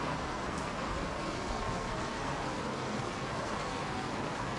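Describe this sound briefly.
Torrential rain falling steadily, drumming on the alley's pavement and on the tarps and awnings overhead.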